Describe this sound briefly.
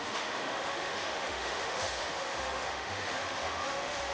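Fire engine's diesel engine running.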